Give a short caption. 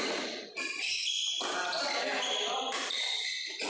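Indoor badminton doubles play: players' voices echo in a large hall, with racket strikes on the shuttlecock.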